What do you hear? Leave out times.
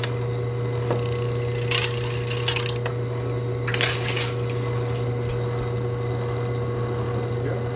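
Motorized embossing-roller machine running with a steady low hum, stamping a brick pattern into thin copper sheet. Scattered clicks and short rustles come from the sheets being handled and fed between the rollers.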